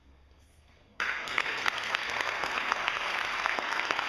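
A group clapping hands: applause that starts abruptly about half a second in and runs on steadily, after a quiet stretch of faint room sound.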